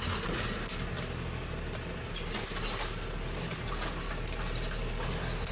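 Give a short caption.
Diesel engine of an approaching garbage truck: a low steady hum that grows louder.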